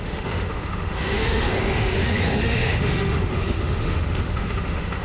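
Husqvarna electric youth dirt bike riding a grassy trail: heavy wind rumble on the microphone and trail noise, with a steady high whine from the electric motor and a lower tone that wavers.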